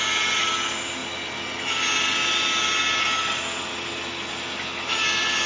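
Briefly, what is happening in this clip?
Model diesel locomotive's sound-system horn blowing three blasts, the last one the longest, over a steady running hum as the model train approaches.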